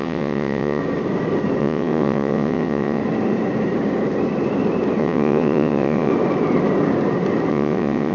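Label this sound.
wind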